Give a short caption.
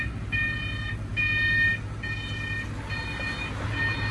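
Diesel engine of heavy earthmoving machinery running.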